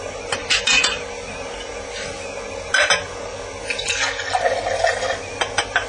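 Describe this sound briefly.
Glass bottle clinking against a drinking glass a few times.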